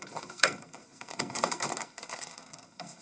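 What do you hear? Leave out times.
Hand handling of product packaging: a clear plastic tray crinkling and rustling as it is lifted out of a cardboard box, with light knocks of plastic parts.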